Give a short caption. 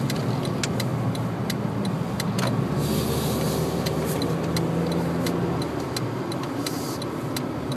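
Car cabin noise while driving.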